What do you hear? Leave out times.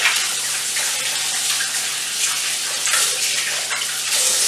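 Kitchen faucet running into a sink while hands are washed.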